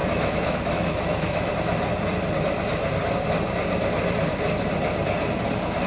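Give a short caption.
Sonalika DI-730 II tractor's diesel engine running steadily with a rhythmic mechanical clatter, powering a jute fibre-stripping machine.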